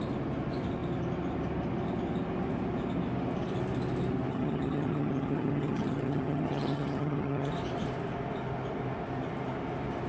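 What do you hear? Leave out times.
Cabin noise inside a Mercedes-Benz Conecto NGT articulated city bus under way: its OM 936 G natural-gas engine drones steadily, its note shifting now and then.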